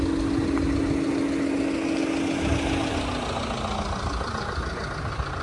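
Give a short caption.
A motor vehicle's engine running with a steady hum.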